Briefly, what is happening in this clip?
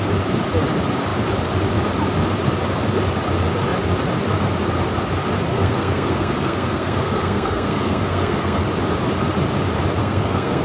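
Steady rushing of a rocky stream, water running over stones into a pool, an unbroken even noise.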